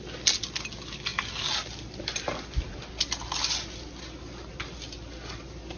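Dill pickle Pringles chips stacked with jalapeño slices being chewed fast: faint, scattered crisp crunches and clicks that thin out over the last couple of seconds.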